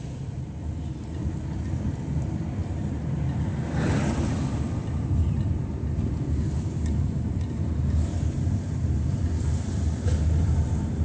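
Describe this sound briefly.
Steady low rumble of road and engine noise inside a car driving on a wet street, with a few brief hisses, one as an oncoming car passes.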